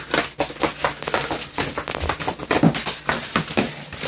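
Yorkshire terrier's booted paws pattering on a tile floor: a quick, uneven run of light taps and soft scuffs.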